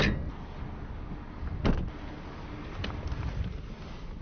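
A vehicle engine running with a low rumble, broken by three sharp knocks: at the start, just before two seconds in, and a fainter one at about three seconds.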